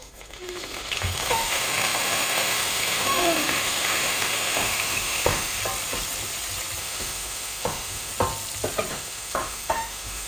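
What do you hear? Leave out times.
Soaked rice hitting hot butter and toasted noodles in a steel pot.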